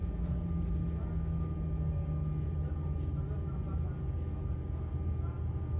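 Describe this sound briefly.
Inside a Z 20500 double-deck electric multiple unit drawing into a station and stopping: a steady low rumble and hum with several faint steady electrical whines.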